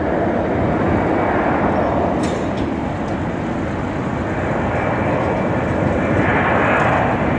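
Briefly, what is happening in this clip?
Boeing 767-300ER's two Pratt & Whitney PW4056 turbofans spooling up to takeoff thrust for the takeoff roll.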